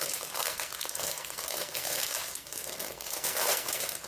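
Packaging of a squishy toy crinkling and rustling in irregular crackles as it is handled and opened.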